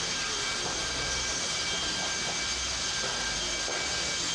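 Electric RC stadium trucks with 13.5-turn brushless motors racing: a steady, high-pitched whine from the motors and drivetrains over tyre noise, with two light knocks past the middle.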